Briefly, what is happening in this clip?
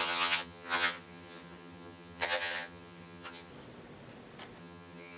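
Small metal hardware (screws, a tiny Allen wrench and aluminium gimbal pieces) clinking as it is handled in clear plastic bags on a tabletop.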